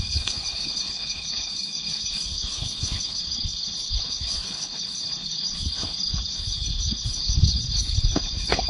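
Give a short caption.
Night insects, crickets among them, singing in a steady high-pitched chorus of several continuous trills, one of them pulsing quickly. Under it run irregular low rumbles and a few scattered clicks.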